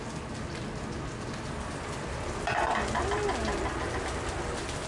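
Steady sizzle of food frying in a hot pan on the stove, with a short clink about three seconds in.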